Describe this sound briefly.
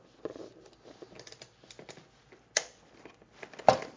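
Torque wrench being worked on a busbar nut.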